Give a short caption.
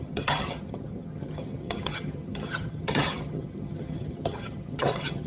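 A spatula scraping and knocking against a nonstick frying pan as chopped vegetables are stirred.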